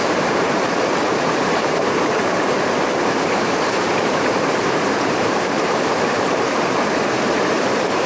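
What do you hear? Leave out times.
Small mountain stream running over rocks: a steady rush of shallow water through a riffle.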